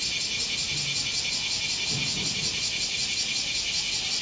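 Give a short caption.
Cicadas in a loud, steady summer chorus: a high, hissing drone that pulses rapidly and evenly.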